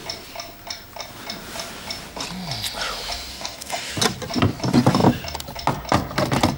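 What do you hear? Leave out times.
Steady ticking of a wind-up bedside alarm clock.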